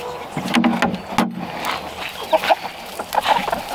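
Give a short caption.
A flock of chickens clucking, with many short calls overlapping.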